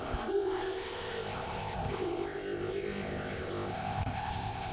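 High motor whine of an FPV racing drone, wavering in pitch with the throttle, mixed with the engine of an autocross buggy racing on dirt.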